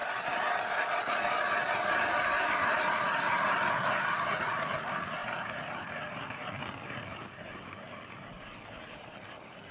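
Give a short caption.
Hand ice auger cranked through lake ice.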